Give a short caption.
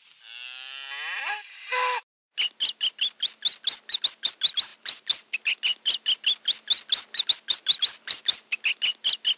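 A Highland cow gives one moo.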